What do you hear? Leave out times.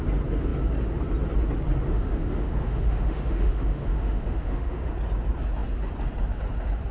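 Elevated subway train running along a steel viaduct.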